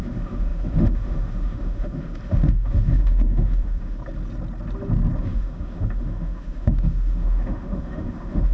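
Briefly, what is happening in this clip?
Wind buffeting the microphone over water noise from a kite-towed kayak out on the water: a steady, low rumble that rises and falls.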